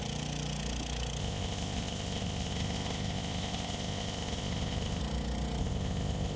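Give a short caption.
A motor running steadily at one unchanging low pitch, a continuous hum.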